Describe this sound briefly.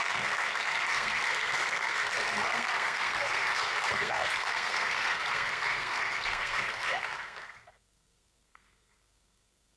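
Audience applauding steadily for about half a minute.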